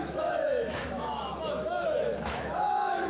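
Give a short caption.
A crowd of men chanting a nauha, a Shia mourning lament, in loud overlapping voices led over a PA.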